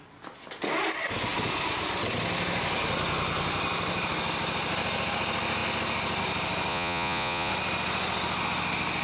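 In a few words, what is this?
mower engine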